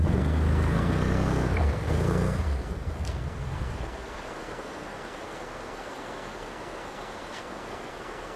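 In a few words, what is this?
ATV engine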